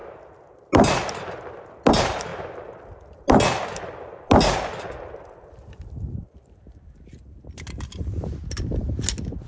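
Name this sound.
pistol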